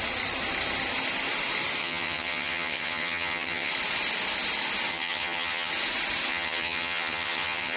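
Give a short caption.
Large band sawmill cutting lengthwise through a hard acacia log. The blade in the wood and the machine's motor make a steady, unbroken sawing noise that holds an even level throughout.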